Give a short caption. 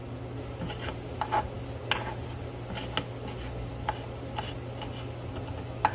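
Kitchen knife chopping fresh cilantro on a wooden cutting board: irregular taps and rubs of the blade on the board, with a few sharper knocks, over a steady low hum.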